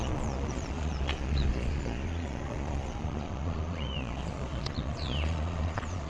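Birds chirping with many short, high, downward-sweeping calls, over a steady low rumble of outdoor wind.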